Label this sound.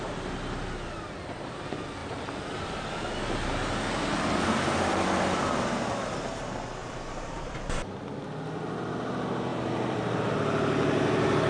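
truck engine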